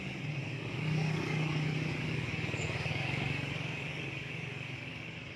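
A motor vehicle passing on the road: its engine hum swells about half a second in, then slowly fades away.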